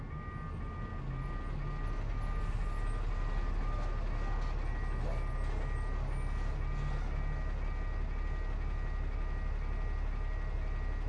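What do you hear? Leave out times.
A level-crossing warning signal sounds a steady run of rapid, even beeps.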